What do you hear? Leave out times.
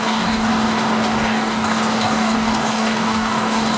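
Aquarium filter running: a steady pouring trickle of water into the tank with a low, even hum under it.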